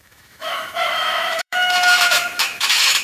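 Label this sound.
rooster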